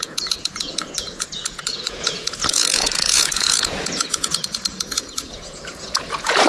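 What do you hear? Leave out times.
Fixed-spool fishing reel ticking as a hooked barbel is played in.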